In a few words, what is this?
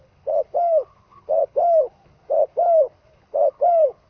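spotted dove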